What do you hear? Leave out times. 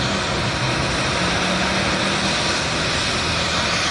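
Gas cutting torch hissing steadily as its flame cuts through steel, over a low machine drone.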